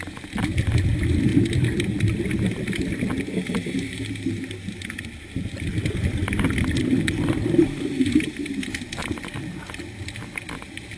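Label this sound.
scuba bubbles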